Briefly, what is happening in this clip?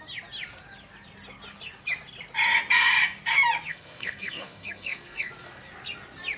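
Silkie chickens clucking and peeping.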